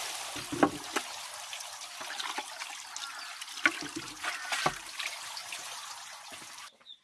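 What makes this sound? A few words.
chicken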